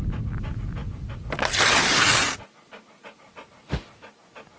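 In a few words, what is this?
dog panting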